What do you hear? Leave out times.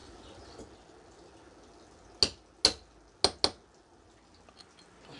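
Hammer striking a metal tube used as a drift, driving a size 6000 ball bearing into place on an electric planer's shaft.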